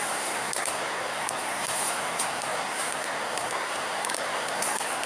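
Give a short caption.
Sticks burning in a Lixada folding wood-burning camp stove: the fire crackles with irregular sharp pops over a steady hiss.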